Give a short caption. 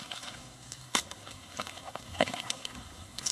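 Hands digging and scooping in thick wet mud at the bottom of a hole: irregular wet squelches, sucks and slaps.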